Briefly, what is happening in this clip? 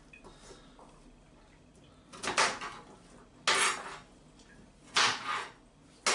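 Kitchen knife chopping carrot pieces on a chopping board: about nine sharp knocks, irregularly spaced.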